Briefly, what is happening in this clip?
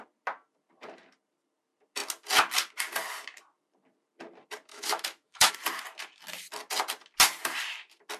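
Small magnetic balls clicking and clattering as they snap together and are pressed into a flat block between white plastic boards. The sharp clicks come in dense, rapid runs with brief pauses between them.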